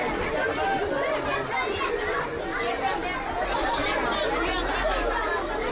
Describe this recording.
Schaerbeek, Rue de lAgriculture, Groupe scolaire Georges Primo. Children and parents, bring the noise!